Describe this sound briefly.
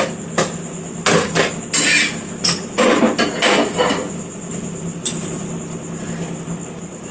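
Metal roti tongs and a flat tawa griddle clinking and knocking on a gas stove as rotis are turned and puffed.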